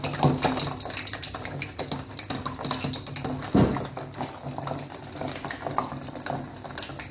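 Kajoor dough pieces sizzling in hot oil in a karahi, with a steady fine crackle of bubbling. There is one sharp knock about three and a half seconds in.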